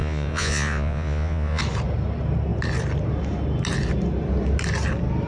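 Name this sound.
spoon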